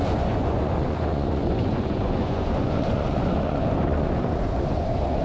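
Wind buffeting the camera microphone during a longboard ride, with the steady rolling of the board's 64 mm 80a urethane wheels on asphalt beneath it. The noise is steady and unbroken.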